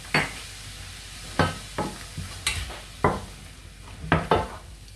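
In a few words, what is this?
frying pan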